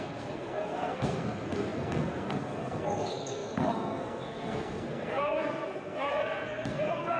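Basketballs bouncing on a hardwood gym floor, with brief high sneaker squeaks, echoing in a large hall. Indistinct shouting voices join in about halfway through.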